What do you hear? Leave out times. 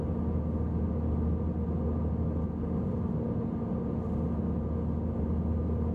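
Steady cabin drone of an Airbus A321 airliner in cruise flight: jet engine and airflow noise, a constant low hum with a few steady tones over it.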